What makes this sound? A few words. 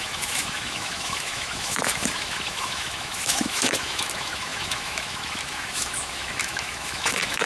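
stones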